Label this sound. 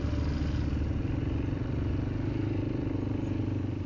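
ATV engine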